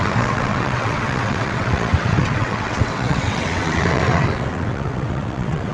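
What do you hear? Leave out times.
City road traffic.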